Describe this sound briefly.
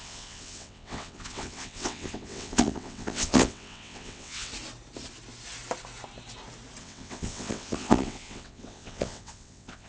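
Cardboard hobby boxes of trading cards being picked up and set down on a table one after another: irregular knocks and thumps with light rustling, over a steady low hum.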